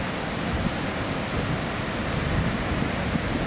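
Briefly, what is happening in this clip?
Steady rushing of a river in full flood, fast muddy water running hard, with wind noise on the microphone.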